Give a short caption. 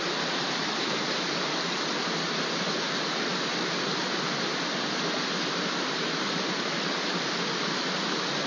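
Small rocky stream rushing over boulders, a steady unbroken rush of water.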